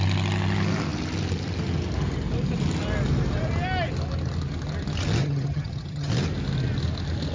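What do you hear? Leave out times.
Two vintage hot rods launching off a flag start and accelerating away down the drag strip, their engines revving up in pitch again and again through the gears, with crowd voices around. Later a hot rod engine runs loud and low close by.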